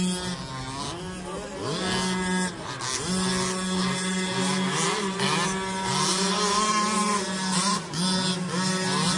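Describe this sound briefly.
Small petrol engines of several 1/5-scale RC cars running at once: one holds a steady, high-pitched buzz while others rise and fall in pitch as they are throttled on and off.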